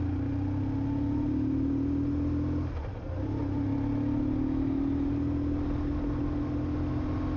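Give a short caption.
BMW R1150GS boxer-twin motorcycle engine running steadily under way.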